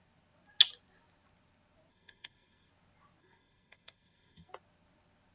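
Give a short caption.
Computer mouse clicking over a faint steady hum.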